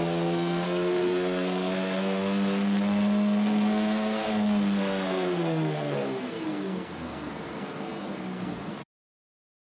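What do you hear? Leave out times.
Car engine revving up under load.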